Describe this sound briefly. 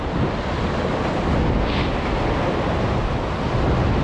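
Sea surf washing and surging among the concrete tetrapods of a breakwater, with wind buffeting the microphone: a steady, dense rush of noise.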